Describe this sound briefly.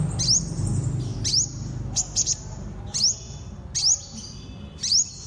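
Purple sunbird calling.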